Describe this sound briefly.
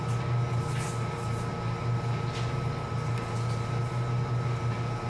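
Stationary JR East E233-series electric train with its onboard equipment running: a steady low hum with a thin steady whine above it and a few faint clicks.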